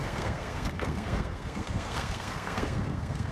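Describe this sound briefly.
Rushing water of a small Class I rapid splashing around a kayak's bow, mixed with wind buffeting the camera microphone.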